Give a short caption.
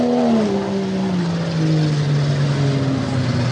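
Off-road truck engines revving up and falling back again and again, over the voices of people talking.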